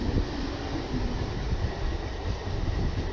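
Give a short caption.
Medha three-phase EMU local train passing close by at speed: a loud, steady rush of wheels on rail, with a thin high whine running through it.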